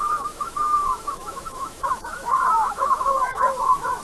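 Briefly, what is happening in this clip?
Many birds calling at once: a dense chorus of short, overlapping calls.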